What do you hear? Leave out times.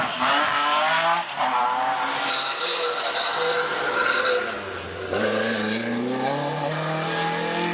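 Rally cars driving past one after another at racing speed. Their engines rev up hard and drop back again and again as they change gear.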